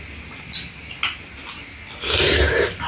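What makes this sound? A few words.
cutlery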